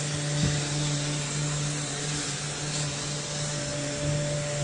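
SurfPrep random orbital sander running steadily as it sands primer on a cabinet door: a constant motor hum over an even sanding hiss.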